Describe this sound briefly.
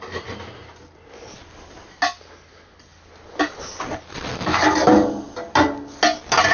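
Metal stovepipe sections being handled and fitted onto a wood stove.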